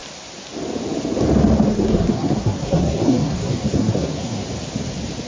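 A long rumble of thunder that swells about half a second in, is loudest a second later and slowly fades, over steady heavy rain.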